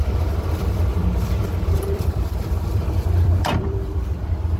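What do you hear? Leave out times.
Steady low rumble of wind on the microphone and street traffic.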